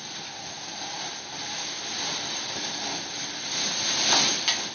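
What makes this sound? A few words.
plastic bag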